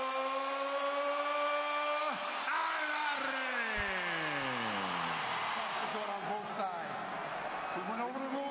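A ring announcer's voice over the arena PA stretching a fighter's name into one long held call that drifts slightly upward and then stops abruptly, followed by a second call that glides steadily down in pitch. The crowd's roar carries on beneath and after it, and a man begins speaking near the end.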